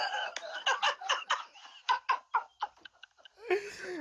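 Men laughing hard: a quick run of short, breathy laugh pulses, several a second, that trails off about three seconds in, then a softer breathy laugh near the end.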